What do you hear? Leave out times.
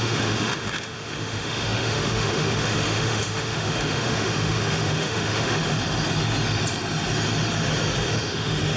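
Canister gas backpacking stove burning steadily under a lidded pot of water: a constant rushing hiss with small dips in loudness.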